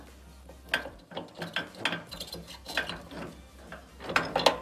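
Hand ratchet wrench clicking in short runs, with metal knocks, as bolts on a truck's front suspension are worked.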